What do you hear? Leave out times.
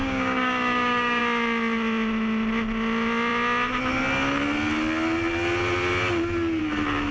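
Honda CBR1000 inline-four engine running hard on track, heard from on board.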